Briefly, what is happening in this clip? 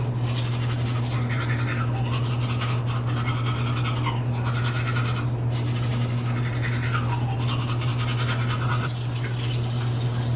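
Toothbrush scrubbing teeth in irregular strokes, over a steady low hum.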